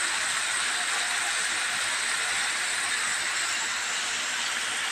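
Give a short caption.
Potatoes, onions, tomatoes and green chillies sizzling steadily in hot oil in an aluminium wok as they are fried down.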